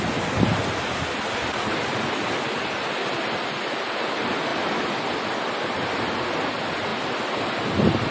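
Steady, even rush of a large waterfall, with a few low gusts of wind hitting the microphone, mostly near the end.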